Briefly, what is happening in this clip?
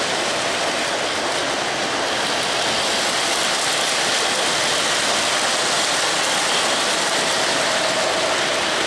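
Several O-gauge three-rail model trains running on tubular metal track: a steady rolling clatter of metal wheels on rails, with a faint steady motor whine.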